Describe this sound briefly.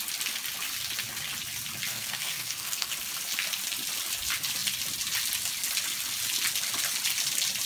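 Water from a partly frozen waterfall splashing and dripping steadily through and off its icicles.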